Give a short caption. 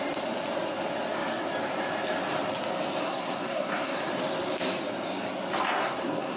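Open wood fire crackling: scattered sharp snaps over a steady hiss and faint hum.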